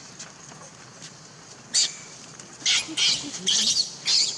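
Baby macaque screaming in short, high-pitched squeals. There is one about two seconds in, then a quick run of them in the last two seconds. These are distress cries from an infant pinned on its back by an adult.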